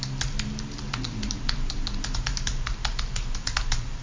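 Computer keyboard typing: a quick, irregular run of keystrokes as text is entered into form fields.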